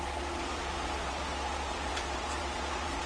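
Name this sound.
background noise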